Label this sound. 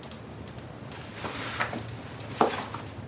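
push button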